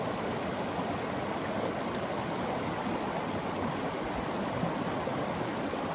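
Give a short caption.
Shallow, clear stream rippling over a pebble and cobble bed through small riffles: a steady rush of water.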